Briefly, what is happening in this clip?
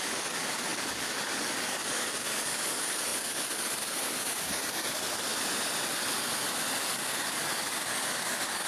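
Waterfall.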